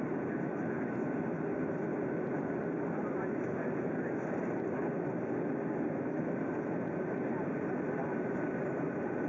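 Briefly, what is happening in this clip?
Steady cabin noise of a Boeing 737 descending on approach, heard from a window seat beside the engine: the turbofan and rushing airflow, with a faint steady high whine.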